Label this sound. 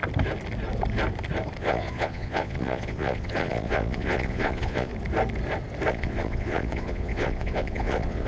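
water lapping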